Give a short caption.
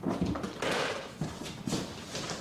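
A large cardboard shipping box being cut open with a box cutter and its top flaps pulled back: a series of short, irregular scraping and rustling noises of cardboard and packing tape.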